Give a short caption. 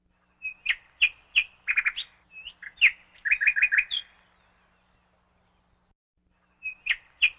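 Recorded birdsong looped as a soundtrack.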